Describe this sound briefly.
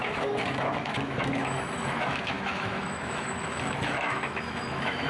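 Hydraulic excavator at work: its engine runs steadily while the bucket scrapes the ground and crushes woody debris and roots, with a dense run of crackling and snapping.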